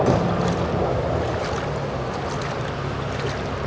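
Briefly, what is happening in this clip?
Steady outdoor background noise: an even hush with a low hum underneath and a few faint light ticks.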